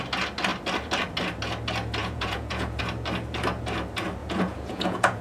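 Rapid run of light clicks, about four a second, as the outside nut is tightened onto an acoustic guitar's endpin output jack.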